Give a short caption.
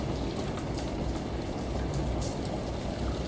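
Layered indoor ambience: the low steady drone of a washing machine running under the hiss of a shower and rain falling outside, with scattered faint drop ticks.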